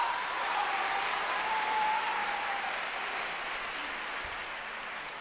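Concert audience applauding, the clapping starting all at once and slowly dying away.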